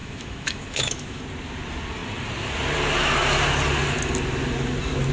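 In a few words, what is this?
engine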